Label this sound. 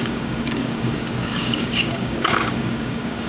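scriber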